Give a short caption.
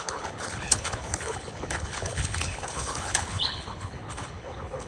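A gundog panting.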